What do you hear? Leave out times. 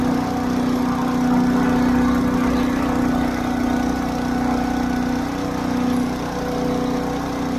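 Tractor-mounted 8 hp Little Wonder leaf blower engine running steadily, together with the compact tractor's engine.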